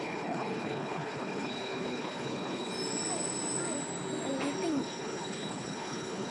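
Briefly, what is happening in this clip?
Alstom C830 metro train running through a tunnel, heard from inside the car near a door as it nears a station: a steady rumble with a thin steady whine.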